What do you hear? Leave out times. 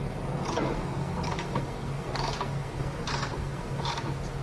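Ratcheting wrench clicking in short runs as it is worked back and forth on a seized sway bar link nut, while the stud is held with a Torx bit, over a steady low hum.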